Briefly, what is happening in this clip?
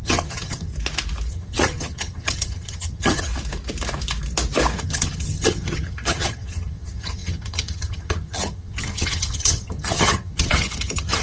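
Dense frosting-texture slime squished, folded and pressed by hand, giving off a steady stream of short, crisp air-bubble pops and crackles.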